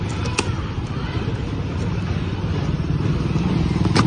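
A motorcycle engine idling steadily, with two sharp clicks, one about half a second in and one near the end.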